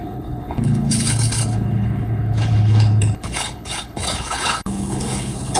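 Wooden spatula stirring and scraping red pepper flakes through hot oil in a nonstick frying pan, with a run of short scrapes and knocks in the second half, over a low steady hum.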